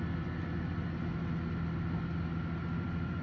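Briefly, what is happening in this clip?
Chizu Express HOT7000-series diesel multiple unit running at speed, heard from just behind the cab: a steady rumble of engine and wheels on rail, with a few sharp clicks.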